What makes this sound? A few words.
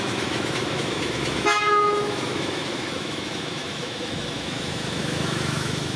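horn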